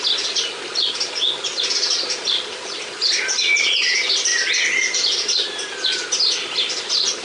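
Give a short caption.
Several small garden songbirds chirping and twittering in quick, dense runs, with a few lower warbled phrases mixed in, over a faint steady hum.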